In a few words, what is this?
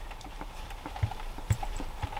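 knocking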